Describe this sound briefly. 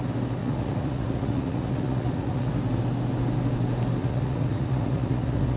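Underwater ambience on a film soundtrack: a steady low hum that slowly grows louder, with faint scattered clicks.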